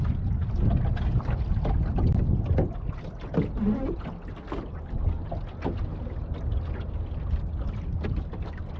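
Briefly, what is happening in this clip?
Water lapping and splashing against the wooden hull of a Chesapeake Light Craft Northeaster Dory under sail, with scattered knocks. Wind buffets the microphone throughout, growing stronger and easing off in stretches.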